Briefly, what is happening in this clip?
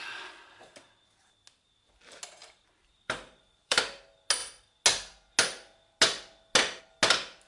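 A hammer tapping the rear axle bolt through the wheel hub and swingarm.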